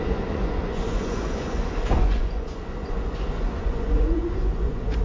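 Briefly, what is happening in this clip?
A train running past close by.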